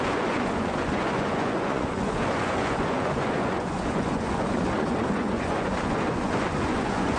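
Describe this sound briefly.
Loud, steady wind rushing over the microphone of a camera on a bicycle descending a mountain road at speed, with a low hum that swells and fades several times.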